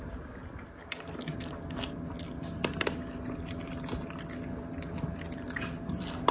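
A Shih Tzu eating from a raised bowl: faint, rapid chewing and crunching clicks, with two sharper knocks about two and a half seconds in and near the end.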